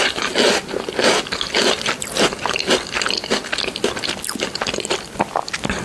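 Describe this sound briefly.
Close-miked chewing of crunchy Lay's potato chips.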